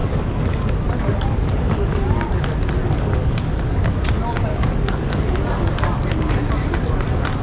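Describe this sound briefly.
Hard wheels of two rolling suitcases rumbling steadily over stone paving, with many short clicks and knocks from the wheels and footsteps; people talk faintly in the background.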